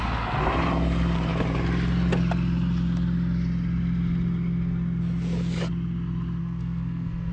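Pickup truck engine idling steadily with a low, even hum. There are a couple of faint clicks, and a short hiss shortly before five and a half seconds in.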